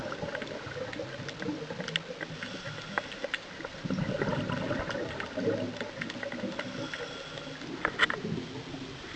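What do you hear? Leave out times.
Scuba diver breathing through a regulator underwater.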